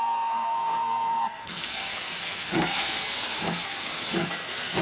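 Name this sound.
steam locomotive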